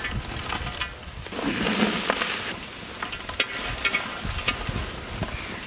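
Crisp fried potato sticks being tossed by hand in a large metal basin: a dry rustling and light clattering of fries against each other and the bowl, with many small clicks, swelling for about a second partway through.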